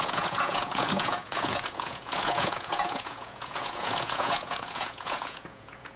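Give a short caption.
Silvery packaging waste being crinkled and crumpled by hand.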